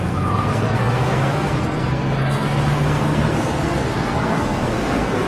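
City street traffic noise: a steady wash of passing vehicles, with a low engine hum through the first half that fades out.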